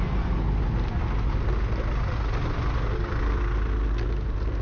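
Busy road traffic: a steady, loud mix of vehicle engines and road noise, with no let-up.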